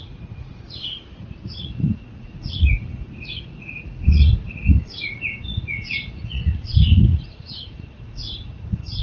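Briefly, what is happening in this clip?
Songbirds calling.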